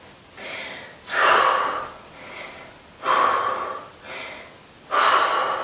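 A woman breathing hard, out of breath from exertion: three loud breaths about two seconds apart, with quieter breaths in between.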